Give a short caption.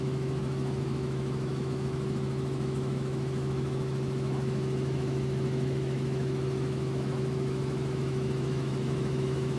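Light helicopter's cabin noise in cruise flight: a steady, unchanging drone of engine and rotors with a strong low hum.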